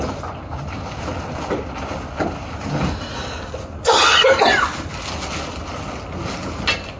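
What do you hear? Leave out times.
A woman coughing in several fits.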